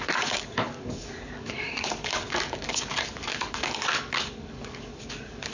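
A deck of tarot cards being shuffled by hand: an irregular run of short snapping and rustling sounds of cards slapping and sliding together.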